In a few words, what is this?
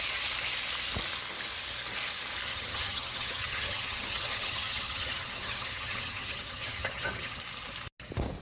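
frying food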